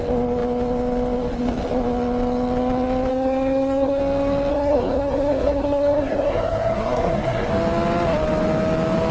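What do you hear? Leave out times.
2019 Yamaha R6's inline-four engine, breathing through an Austin Racing aftermarket exhaust, running at steady cruising revs under way. Its note slowly rises and falls with the throttle.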